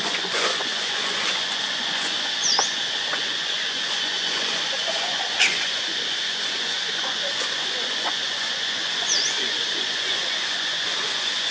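Steady high drone of insects, with scattered faint clicks, one sharper click about halfway, and two short high chirps several seconds apart.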